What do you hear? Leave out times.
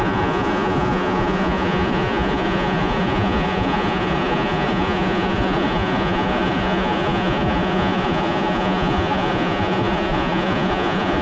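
Workshop machinery running steadily: an even mechanical drone with several steady whining tones over it, unchanged throughout.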